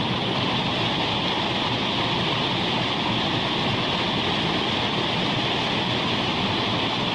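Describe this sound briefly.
River water rushing steadily over rocks in a shallow whitewater rapid, a constant roar of falling water.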